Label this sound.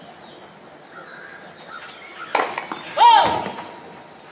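tennis match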